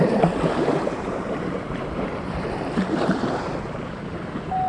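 Wind on the microphone and the wash of surf, with one short beep near the end.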